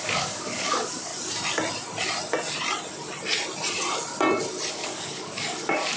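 Wooden spatula stirring and scraping gram flour through fried onion and garlic in oil in a stainless steel pan, with a light sizzle under it, as the besan roasts on low heat. The spatula knocks against the pan several times, most sharply about four seconds in.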